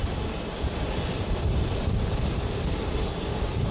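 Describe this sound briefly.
Four GEnx jet engines of a Boeing 747-8 running on the runway: a steady rush with a thin high whine, and irregular low rumbles that swell and fade.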